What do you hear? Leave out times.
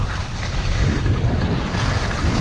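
Wind rushing over an action camera's microphone during a fast downhill run on snow, mixed with the hiss of sliding on the snow.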